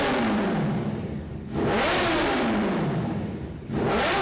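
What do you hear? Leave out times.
Yamaha FZ1's 998 cc inline-four engine, really loud, revved in sharp throttle blips while standing still.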